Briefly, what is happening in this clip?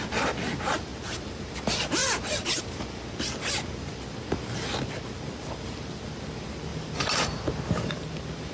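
A farrier's hand tools scraping and rasping the horn of a shod horse's hoof in quick repeated short strokes, coming in bunches with short pauses.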